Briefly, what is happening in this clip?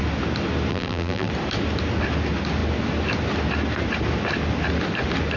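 Scattered light clicks and taps of small hard parts being handled as an aluminium servo bracket is fitted into an RC crawler chassis.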